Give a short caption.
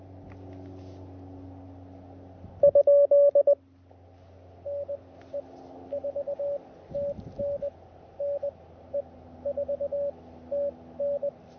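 Morse code (CW) from a portable QRP ham transceiver: a single steady mid-pitched beep keyed on and off in dots and dashes.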